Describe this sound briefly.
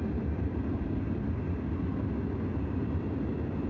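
Freight train cars rolling past close by.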